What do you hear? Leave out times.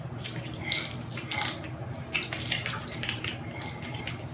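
Kibble rattling and clicking inside a plastic wobbler treat-dispensing toy as a small dog knocks it back and forth, with pieces dropping out and being crunched. The clicks come in irregular clusters with short pauses.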